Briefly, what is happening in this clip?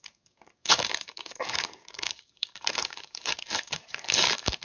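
Foil wrapper of a Pokémon trading card booster pack crinkling and tearing as it is handled and opened.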